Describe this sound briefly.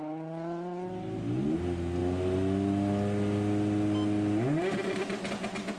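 Peugeot 208 T16 rally car's turbocharged 1.6-litre four-cylinder engine driven hard on a stage.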